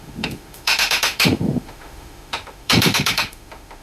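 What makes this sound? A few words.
chisel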